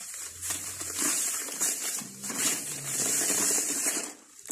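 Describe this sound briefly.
Dry sand-cement chunks crushed and crumbled by hand: a dry, crackling crunch with powder and grit trickling through the fingers, in bursts with short pauses between handfuls.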